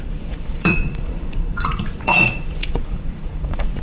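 A paintbrush clinks twice against a glass water jar, about a second and a half apart. Each clink rings briefly, and the second is louder.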